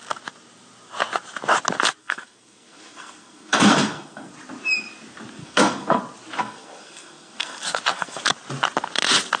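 Bunches of sharp clicks and knocks, as of a closet door being handled and moved, with one heavier thump about halfway through.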